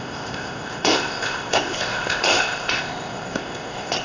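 Several sharp metal clinks and knocks from a steel ladle and a stainless steel cooking pot being handled, the loudest about two and a half seconds in.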